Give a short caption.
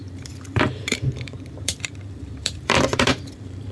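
Sharp clicks and clinks as a printed circuit board, a capacitor and a hand tool are handled on the bench: a handful of separate taps.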